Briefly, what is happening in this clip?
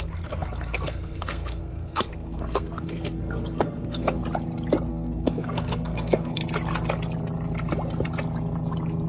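Water splashing in a shallow plastic kiddie pool as a small dog paws at a ball.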